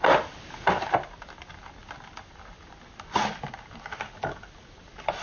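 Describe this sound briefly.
Sharp plastic taps and clicks as a wide boba straw is jabbed at the sealed plastic film lid of a bubble tea cup.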